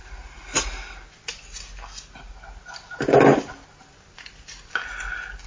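Mostly near silence, with a faint click about half a second in and one short, louder scrape about three seconds in. These are small plastic parts of a Nokia N80 body shell being handled and pried loose.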